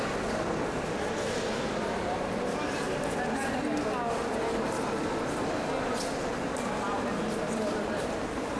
Vilnius Art11 fair - walk through
short walkthrough international Vilnius Art11 fair